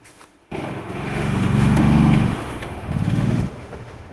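Golf cart engine revving hard under load, starting abruptly about two-thirds of a second in. It surges twice, the first surge longer and louder, then settles lower.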